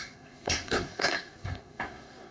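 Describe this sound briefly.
A baby's plastic spoon and fingers tapping and scraping in a metal-lined feeding bowl: scattered clicks and knocks at an uneven pace.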